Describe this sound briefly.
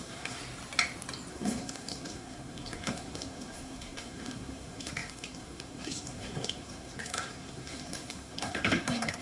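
Chicken pakoras in gram-flour batter deep-frying in hot oil in a metal wok: a steady crackling sizzle. Now and then a metal slotted spoon knocks and scrapes against the pan as the pakoras are lifted out.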